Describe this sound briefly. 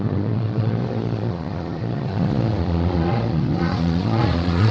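Several demolition derby cars' engines running and revving over one another, their pitch rising and falling as they accelerate and back off.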